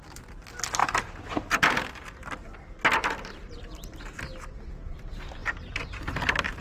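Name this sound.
plastic tray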